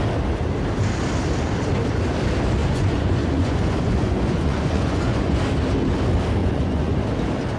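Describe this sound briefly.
A long freight train's cars, autoracks and covered hoppers, rolling past: a steady, loud rumble and clatter of steel wheels on rail.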